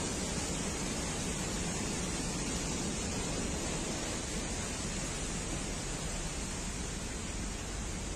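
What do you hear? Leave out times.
Floodwater of a river in flash flood rushing, a loud steady noise that does not let up.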